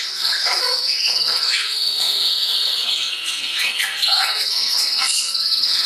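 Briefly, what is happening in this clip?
Fledgling African grey parrots flying, with repeated short wing flaps.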